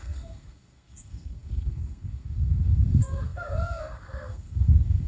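A rooster crows once, a call of a little over a second starting about three seconds in, over a low rumble of wind on the microphone. Two brief high chirps from small birds come before it.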